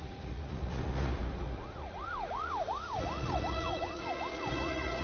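Emergency-vehicle siren yelping in fast rising-and-falling sweeps, about three a second, starting a little over one and a half seconds in over a low rumble; steady held tones join it near the middle.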